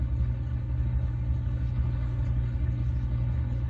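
Steady low electrical hum with a buzzy row of evenly spaced overtones, the background hum of an old film soundtrack.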